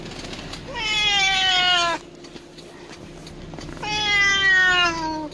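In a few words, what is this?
cat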